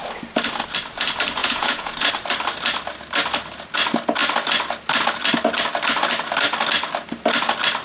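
Rapid, irregular clicking: a steady run of sharp clicks, several a second, unevenly spaced.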